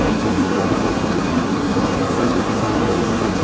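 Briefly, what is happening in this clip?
John Deere tractor engine running steadily under load while pulling a corn planter across the field, heard from inside the cab.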